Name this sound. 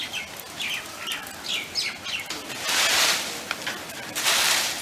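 bird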